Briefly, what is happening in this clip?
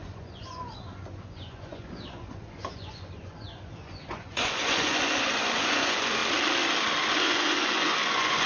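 An electric jigsaw cuts through a wooden board in three long runs, with short stops between them.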